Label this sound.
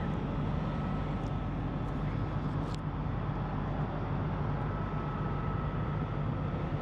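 bus engine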